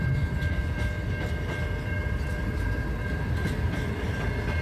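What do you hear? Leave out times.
Pacific National freight train's container wagons rolling past: a steady low rumble of steel wheels on rail with faint clicks over the rail joints, and a steady high whine held throughout.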